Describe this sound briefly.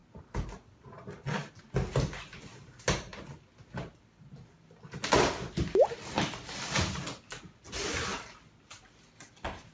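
Plastic packing strap being worked off a large cardboard box by hand: scattered cardboard scrapes, rustles and clicks.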